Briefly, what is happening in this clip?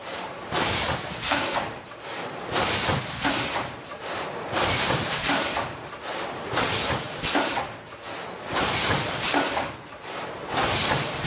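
GN800 thermoforming machine cycling in production.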